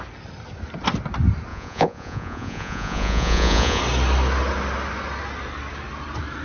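A few clicks, the sharpest about one and a half seconds in as the tailgate is unlatched and lifted, then a car passing by, its tyre and engine noise swelling and fading over a few seconds.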